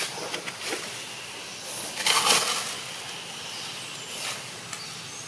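Outdoor ambience with a few short rustles and clicks, the loudest a brief rustle about two seconds in.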